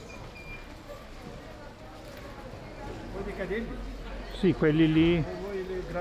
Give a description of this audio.
“Outdoor market in the square at the time of covid19” Soundwalk, Chapter LIV of Ascolto il tuo cuore, città. I listen to your heart, city. Thursday April 23rd 2020. Shopping in the open air square market at Piazza Madama Cristina, district of San Salvario, Turin, fifty four days after emergency disposition due to the epidemic of COVID19. Start at 11:27 a.m., end at h. 11:59 a.m. duration of recording 22’10”, The entire path is associated with a synchronized GPS track recorded in the (kml, gpx, kmz) files downloadable here: